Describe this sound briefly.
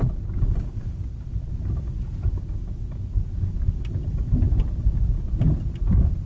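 Car driving, heard from inside the cabin through a windshield dashcam's microphone.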